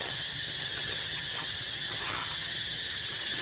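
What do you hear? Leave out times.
A steady, high-pitched drone of insects calling in chorus, running unbroken at an even level.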